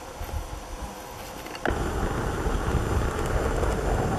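Wind noise buffeting the microphone outdoors, faint at first. A sharp click comes about two seconds in, and after it the wind noise is steadily louder and gusting.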